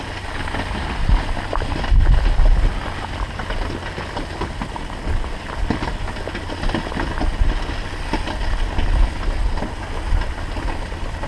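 Maple syrup at a rapid boil in a pot over an open wood fire, close to its finishing temperature of about 104 °C, with the fire crackling in scattered clicks. Wind buffets the microphone in low rumbling gusts, the strongest about two seconds in.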